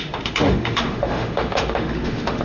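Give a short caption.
Stretchy slime being pressed and poked with fingers, giving irregular sticky clicks and pops. A steady low hum runs underneath.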